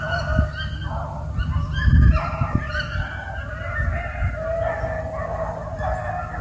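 A pack of beagles baying on a rabbit's trail, faint and distant, with several dogs' drawn-out cries overlapping. A brief low rumble comes about one and a half seconds in.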